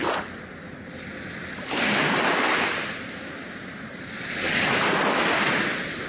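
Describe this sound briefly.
Small waves breaking and washing up a sandy beach.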